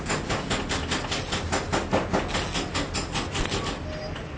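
Stick (arc) welding on a car's steel bumper: the arc crackles in rapid sharp snaps, about six a second, thinning out near the end.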